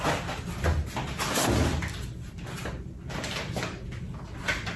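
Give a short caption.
Kitchen items being handled and set down while tidying up: a series of light knocks and clatters.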